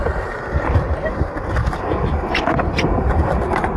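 Skateboard wheels rolling on concrete, with several sharp clacks of the board in the second half as a trick is tried.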